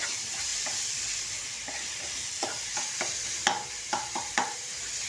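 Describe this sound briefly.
Chopped tomatoes and onion sizzling in oil in a steel pan while a metal spoon stirs them, scraping and clicking against the pan.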